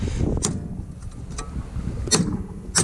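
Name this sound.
steel strapping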